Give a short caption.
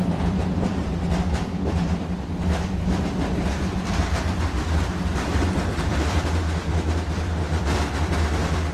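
Inside an Alstom Citadis Spirit light-rail car running at speed: a steady hum from the motors and running gear over the rumble of wheels on track.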